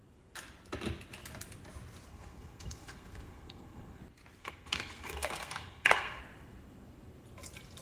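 Liquid cleaner being poured from a plastic jug into a plastic spray bottle, with small clicks and knocks of bottles and caps being handled. A cap is twisted off the second jug, with a sharp click about six seconds in.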